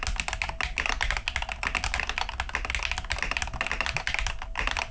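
Fast, continuous typing on a Drunkdeer M75 keyboard with its proprietary magnetic contactless switches: a dense stream of keystroke clacks.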